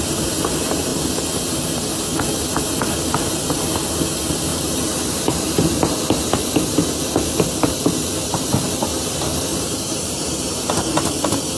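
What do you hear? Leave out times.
Hammer tapping a precured rubber tread strip down onto a truck tyre casing during retreading.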